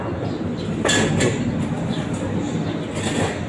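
Leaves and twigs of a red-tip shrub rustling and brushing against the phone as it is pushed into the foliage: a sharp brush about a second in and a softer rustle a little past three seconds, over steady low background noise.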